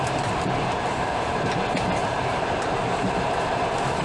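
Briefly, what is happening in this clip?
Steady running noise of a passenger train carriage heard from inside, with a few short clicks as plastic-wrapped boxes are pulled open.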